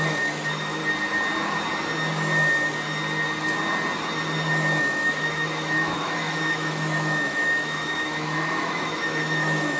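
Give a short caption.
Sanitaire upright vacuum running on carpet.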